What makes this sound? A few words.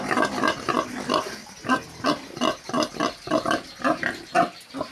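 pig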